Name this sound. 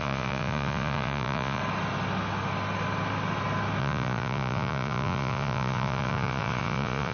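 tractor engine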